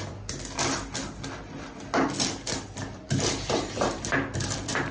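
Round hand-held stone crushing whole seeds on a flat stone grinding slab: a run of sharp, gritty knocks and scrapes, several a second.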